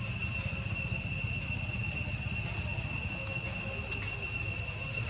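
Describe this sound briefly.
Steady high-pitched drone of insects, holding two unbroken tones without a pause, over a steady low rumble.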